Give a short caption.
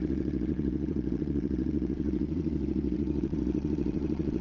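Ducati Panigale V2's 955 cc twin-cylinder engine idling steadily through a full titanium Vandemon exhaust, a pulsing rumble at an even level.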